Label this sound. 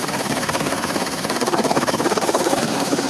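helicopter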